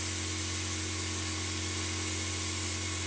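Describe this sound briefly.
Ideal Praktik 40 plasma cutter cutting 3 mm stainless steel: a steady hiss of the air-plasma jet.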